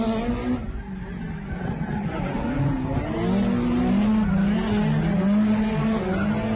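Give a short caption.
Drift cars' engines revving hard, pitch climbing and dropping over and over as the cars slide, with tyres squealing, heard from inside a following car.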